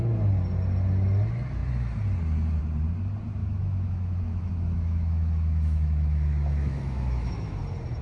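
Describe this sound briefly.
Toyota GR86's 2.4-litre flat-four engine running under way, with road noise; the engine note changes pitch several times as the car speeds up and eases off in traffic.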